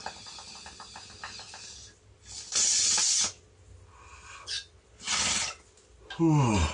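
Water bubbling in a glass bong as smoke is drawn through it, a quick faint crackle of small bubbles for about two seconds. Then a loud breathy exhale of the smoke about two and a half seconds in, a softer breath, and near the end a voiced exhale falling in pitch.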